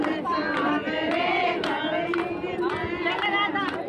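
Women singing a Haryanvi devotional bhajan together, with hand claps keeping the beat about twice a second.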